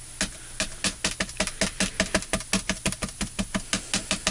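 Mini ink cube tapped quickly and repeatedly onto a clear rubber-stamping stamp to ink it: short, light, sharp taps, several a second, in an even run.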